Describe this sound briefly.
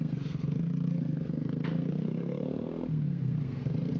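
SANY excavator's diesel engine running under hydraulic load as the boom and bucket are moved.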